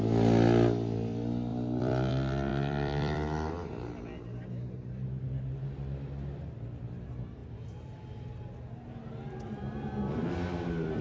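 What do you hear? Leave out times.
Racing motorcycles lapping a tight circuit, their engines revving up and falling away through the gears as they pass.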